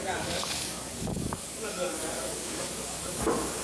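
People's voices and a laugh in a workshop, with a short burst of hiss about half a second in.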